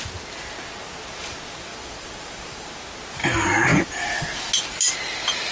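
Handling of a steel pipe wrench and iron pipe fittings on a gas line. It is quiet at first, then a brief burst of noise about three seconds in, followed by two sharp metal clinks about a third of a second apart.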